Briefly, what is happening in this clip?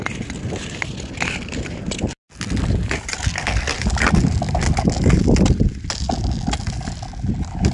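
Nordic touring skate blades gliding and scraping over natural lake ice, a steady hiss with small clicks, mixed with heavy wind rumble on the microphone.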